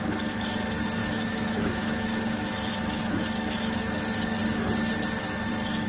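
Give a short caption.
K40 laser engraver running a raster engraving job: its stepper motors drive the head with a steady, pulsing mechanical hum over the drone of its fans and pumps.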